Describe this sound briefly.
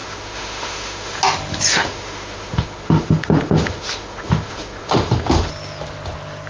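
Dalmatian puppy scampering on a laminate floor.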